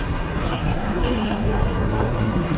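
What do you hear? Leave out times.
Footsteps walking on gravel, faint and irregular, over a steady low background rumble.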